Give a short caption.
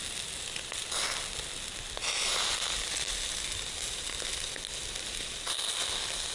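Fishing reel being wound in and a small fish handled after a bite on a feeder rod: a crackling hiss full of scattered sharp clicks, with a few louder bursts.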